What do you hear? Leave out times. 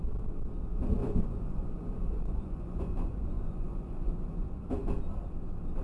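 TH2100-series diesel railcar running along the line, heard from inside the cab.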